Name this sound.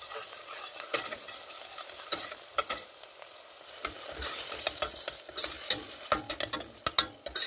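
chopping and frying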